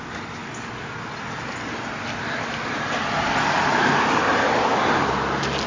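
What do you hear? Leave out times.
A vehicle driving past close by.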